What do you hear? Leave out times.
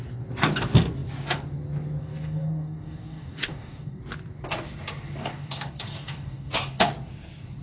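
Cab door of an old Chevrolet COE truck being unlatched and swung open: a string of metallic clicks and knocks.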